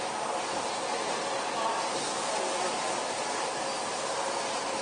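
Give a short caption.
Seafood frying in a metal wok over a gas burner: a steady hiss and sizzle, with a few sharp knocks of a metal ladle and spatula against the wok.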